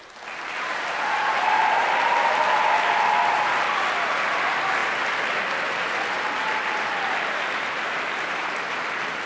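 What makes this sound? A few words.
audience applause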